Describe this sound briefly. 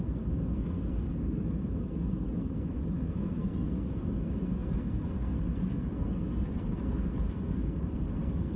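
Inside the cabin of an Airbus A319 on its takeoff roll: the two CFM56 turbofan engines running steadily at takeoff thrust, with the low rumble of the wheels on the runway.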